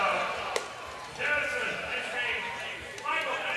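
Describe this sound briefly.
Indistinct voices talking.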